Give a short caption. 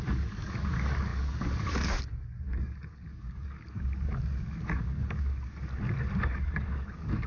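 Water splashing and sloshing around a surf kayak and its bow-mounted camera as it is paddled through surf, over a heavy low rumble of wind on the microphone.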